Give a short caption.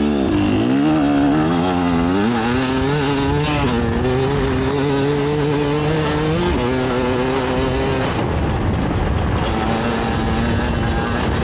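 Fantic XE 300 two-stroke enduro motorcycle engine running hard off-road. Its revs rise and fall repeatedly with the throttle.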